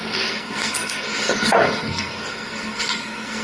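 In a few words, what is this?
dartboard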